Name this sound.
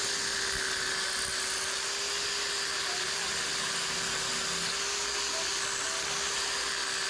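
drill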